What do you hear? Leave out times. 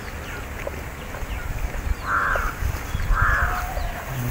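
Crows cawing.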